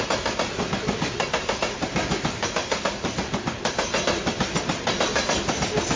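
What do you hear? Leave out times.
Steel wheels of a CSX coal train's cars clicking over a jointed rail, a steady clickety-clack rhythm as car after car rolls through.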